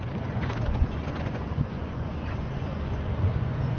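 Wind buffeting a handheld camera's microphone: a steady low rumble, with a couple of light knocks in the first second.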